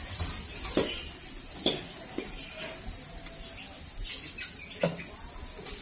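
Steady high-pitched chirring of insects, with a few light knocks about a half, one and a half and four and a half seconds in.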